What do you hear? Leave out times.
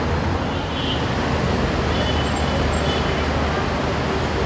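Steady city street ambience: a continuous traffic rumble with faint voices among it.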